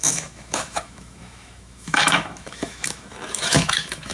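A knife cutting through the tape on a cardboard box, with a few sharp scrapes and taps, then a rasping tear about two seconds in as the box's cardboard flaps are pulled open, and a sharp knock near the end.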